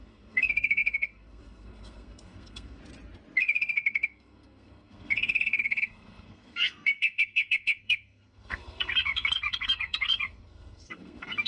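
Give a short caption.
Female yellow-vented bulbul (trucukan) calling for a male.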